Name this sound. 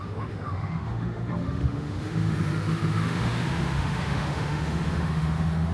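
surf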